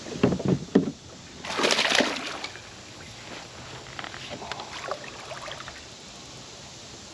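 Knocks and thumps on a plastic pedal fishing kayak as rod and landing net are handled while fighting a hooked bass. A loud splashy burst of water comes about two seconds in, followed by scattered light clicks from the spinning reel and gear.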